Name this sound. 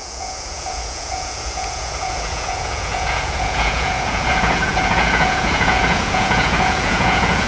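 train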